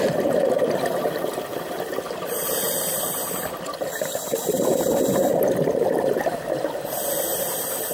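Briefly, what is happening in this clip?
A scuba diver breathing through a regulator, heard underwater.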